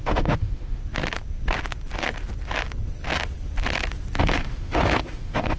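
Ear pick scraping in the silicone ear of a 3Dio binaural microphone: short, scratchy crunching strokes at an irregular pace of about two a second.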